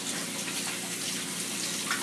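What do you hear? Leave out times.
Kitchen tap running into a sink.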